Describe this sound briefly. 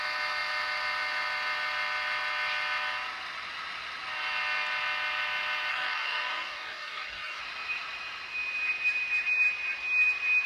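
Sound-decoder diesel horn on an Atlas HO-scale GE U-boat model locomotive, played through the model's small speaker: two long multi-tone blasts.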